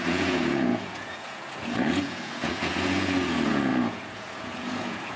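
Diesel engine of a loaded six-wheel dump truck revving up and down as the truck moves off, its pitch rising and falling three times.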